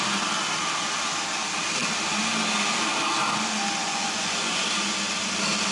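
Desktop PC cooling fans running with a steady whir and a low, wavering hum.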